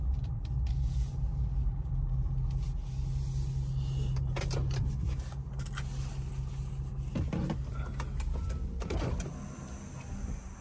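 Ford pickup truck's engine running, heard from inside the cab as a steady low drone. A few sharp clicks and knocks come in the second half, and the drone falls away about eight and a half seconds in.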